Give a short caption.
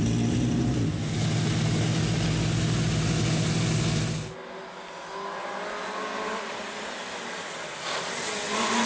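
Citroën C2 rally car's engine running steadily at idle, heard close up around the cockpit.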